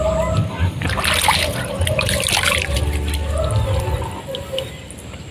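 Small splashes and gurgles of water in a flooded mud burrow as a big Asian swamp eel tugs at the baited line. A cluster of sharp splashes comes between about a half and two and a half seconds in, and it fades to quieter dribbling toward the end.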